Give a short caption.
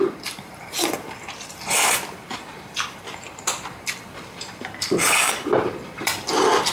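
A person slurping and chewing cold noodles in broth, eaten with chopsticks. There are several short slurps.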